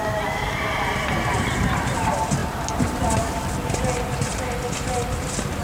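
A horse cantering on grass turf, its hoofbeats faint and soft, with voices in the background.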